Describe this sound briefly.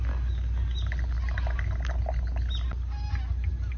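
Outdoor evening ambience.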